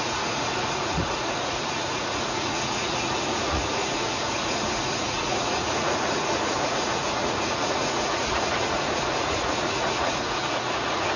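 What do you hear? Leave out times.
Pet grooming dryer blowing a steady rush of air through its hose onto a puppy's coat, with its motor running evenly.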